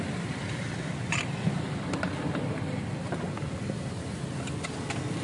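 Steady street traffic noise, with a few light clicks scattered through.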